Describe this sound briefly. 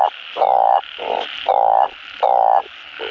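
Balloon frog (Glyphoglossus molossus) calling.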